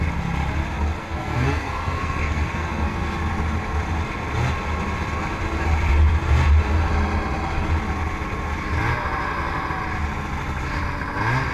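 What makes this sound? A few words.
snowmobile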